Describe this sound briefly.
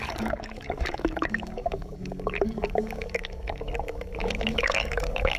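Shallow river water gurgling and swirling around a GoPro camera held underwater, heard through its waterproof housing, with many small clicks and knocks.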